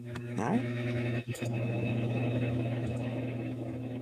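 A steady low hum with a stack of overtones on an open microphone, dropping out for a moment about one and a half seconds in, with a single spoken "Right" near the start.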